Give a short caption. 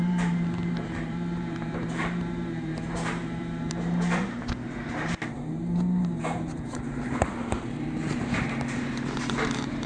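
Two-stroke chainsaw running at high revs while cutting into the base of a standing tree. Its pitch dips and recovers several times as the chain bogs down and frees in the cut.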